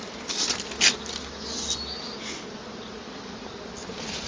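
Honeybees buzzing steadily over an open hive, with a few light clicks of wooden frames being handled about a second in.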